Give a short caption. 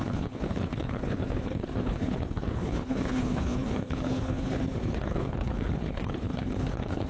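Wind rushing over the microphone with a KTM motorcycle's single-cylinder engine running steadily at road speed underneath, its note wavering slightly.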